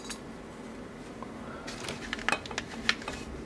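Light metal clicks and clinks as a Kenuard pin-in-pin mortise cylinder and its follower rod are handled while the driver pins are taken out. There are a handful of sharp ticks, most of them in the second half.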